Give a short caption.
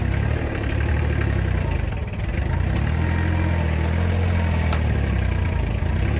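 Tractor engine working as its front loader bucket digs into a manure pile.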